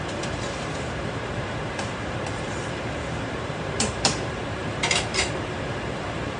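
Metal ladle clinking against the rim and sides of a stainless steel soup pot while stirring: a couple of faint taps early on, then two sharp clinks about four seconds in and three more about a second later.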